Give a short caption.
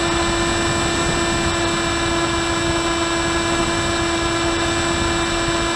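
Electric motor and propeller of an RMRC Penguin FPV plane in steady cruise, heard from the onboard camera: a constant droning whine over rushing wind noise.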